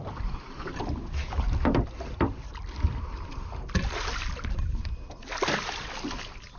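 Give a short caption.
Hooked barramundi thrashing and splashing at the water's surface beside a boat as it is played in, in several bursts, with a few sharp knocks in between.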